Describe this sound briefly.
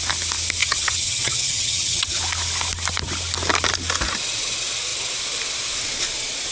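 Steady hiss of flowing river water.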